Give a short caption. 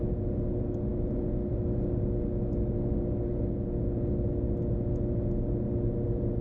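Car engine and tyre noise at motorway speed, heard from inside the cabin.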